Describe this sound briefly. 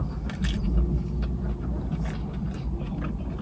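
A person chewing a mouthful of Big Mac with mouth closed.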